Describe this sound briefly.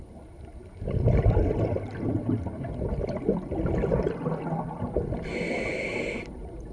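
Scuba diver breathing through a regulator underwater.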